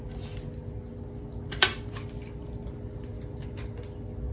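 One sharp click about two seconds in as the clear plastic intake tube sections of an AquaClear filter are handled and pushed together, over a faint steady hum.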